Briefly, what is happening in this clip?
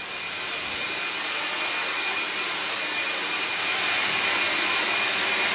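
A steady rush of blown air with a thin, high motor whine, like an electric blower running.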